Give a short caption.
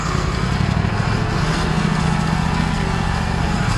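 Wood-Mizer LT35 band sawmill.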